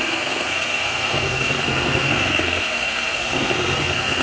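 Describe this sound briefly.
A few scattered clicks and knocks.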